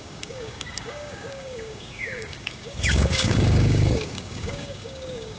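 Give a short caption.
Sparrows at a hanging tube bird feeder: scattered short chirps and two runs of short repeated calls.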